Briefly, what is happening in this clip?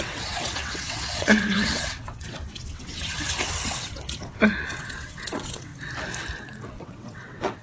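Garden hose spray nozzle hissing while a Newfoundland puppy laps and bites at the water, with wet clicks and splashes.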